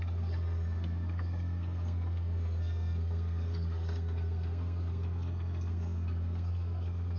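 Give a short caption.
Tracked bulldozer's diesel engine running steadily as the machine pushes through brush, a continuous low drone with faint scattered clicks over it.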